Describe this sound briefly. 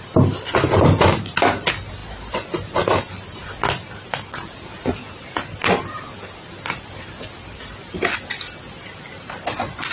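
Cardboard and paper being handled and cut on a wooden table: scattered taps and clicks, with three short bursts of scraping rustle.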